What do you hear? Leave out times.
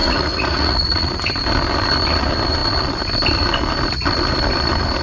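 Liquid spattering onto the tent fabric in a steady hiss that starts suddenly, which sounds to the camper as if something were urinating on the tent. A steady high insect drone runs underneath.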